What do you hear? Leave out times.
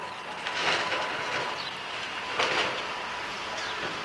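Hydraulic excavator running steadily while demolishing a brick building, with repeated sharp crashes and clanks of brick, timber and debris breaking and falling, a dozen or so spread through.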